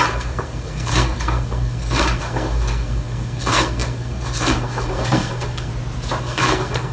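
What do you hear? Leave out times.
Kitchen knife cutting fresh greens on a cutting board.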